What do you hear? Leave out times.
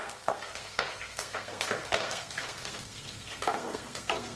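Fresh curry leaves crackling and spitting in hot oil with garlic and black peppercorns, stirred with a wooden spatula.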